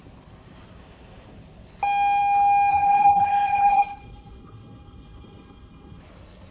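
A horn sounds one loud, steady blast lasting about two seconds, starting and stopping abruptly, over wind and water noise on an open boat.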